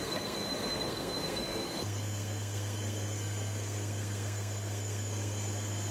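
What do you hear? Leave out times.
Loud steady drone of the KC-130J's four turboprop engines and propellers heard inside the cargo hold, with a strong low hum and a thin high whine; the mix changes abruptly a few times.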